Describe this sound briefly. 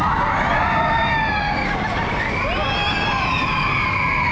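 Roller coaster riders screaming and whooping, many overlapping cries rising and falling, over the steady rumble of the Expedition Everest coaster train and rushing wind as it drops off the lift hill into the dark mountain.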